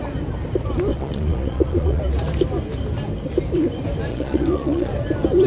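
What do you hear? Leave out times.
A flock of pigeons (rock pigeons) cooing.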